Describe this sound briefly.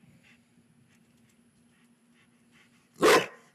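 Rottweiler panting quietly.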